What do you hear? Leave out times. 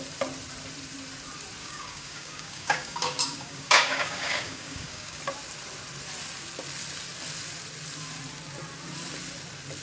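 Chopped raw onions frying in hot oil in a non-stick wok, sizzling steadily while a wooden spatula stirs them, with a few louder scrapes and knocks against the pan.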